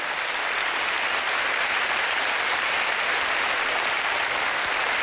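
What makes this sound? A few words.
applause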